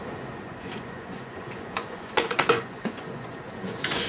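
Steady background noise with a few light knocks and clicks of handling on a workbench as a plastic bottle rig is set in place. There is a short louder pitched sound about halfway through.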